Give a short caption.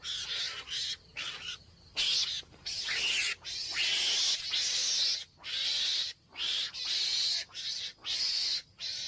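Mongoose calling.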